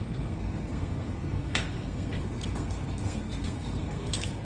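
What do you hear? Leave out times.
Plastic Connect Four checkers clicking as they are handled and dropped into the grid: a handful of short sharp clicks.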